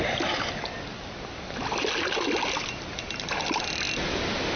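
Water running on a river riffle, with a louder splash-like disturbance about two seconds in followed by runs of fast, faint high clicking.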